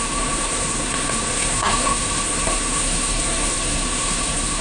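Steady background hiss with one sharp knock a little under two seconds in, and a couple of faint ticks just before it.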